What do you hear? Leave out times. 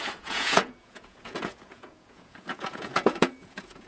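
Metal panels of a folding tent stove scraping, rubbing and clicking as they are handled and fitted together.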